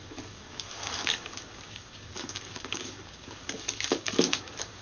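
Small clinks and rustles of a Chanel flap bag's gold-tone chain strap and pearl beads being handled, a scatter of light ticks, with a few sharper ones near the end.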